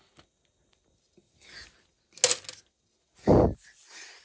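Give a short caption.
Hands handling a glass marble and a cardboard model.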